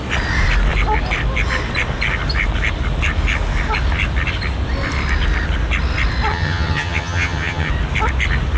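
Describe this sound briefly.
Ducks quacking with small birds chirping, many short calls throughout, over a low steady rumble.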